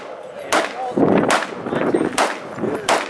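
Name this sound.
rifle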